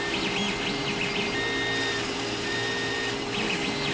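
Gmax 1.5XT+ dual-extruder 3D printer printing: its stepper motors whine in shifting tones that start and stop with each move of the print head, over a steady hum.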